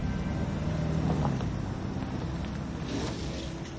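A car driving up and pulling in, its engine running low and steady with a brief swell of road noise near the end.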